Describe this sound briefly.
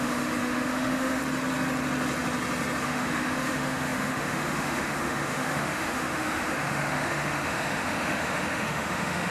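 New Holland TM140 tractor engine running steadily, driving a Shelbourne arm-mounted flail hedge cutter whose spinning flail head mows roadside grass; a continuous machine drone.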